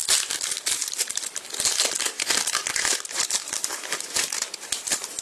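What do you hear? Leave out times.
A foil trading-card packet crinkling and crackling in the hands as it is opened.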